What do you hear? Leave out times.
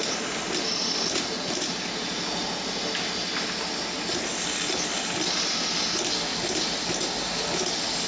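Steam hissing into a small homemade single-acting steam engine, growing louder, with irregular clicks and knocks as its flywheel is turned by hand. The engine does not keep running on steam, which the builder puts down to a too-light aluminium flywheel and weak steam pressure from a small kettle.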